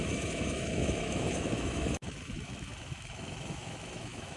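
Steady low rumble of a running vehicle. It cuts out abruptly a little over one and a half seconds in, at an edit, and resumes somewhat quieter.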